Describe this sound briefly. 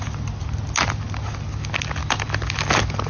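Sealed green plastic Arctic Field Ration pouch torn open at the corner.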